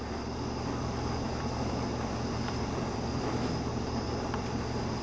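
Steady machine hum with a low drone, running evenly without change.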